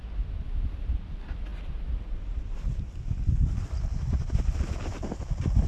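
Wind rumbling on the microphone of a moving sledge, over the rumble and scrape of its runners on packed snow.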